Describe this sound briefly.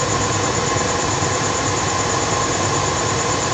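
Steady hiss with faint steady hum-like tones and a high, finely pulsing whine on top, unchanging throughout.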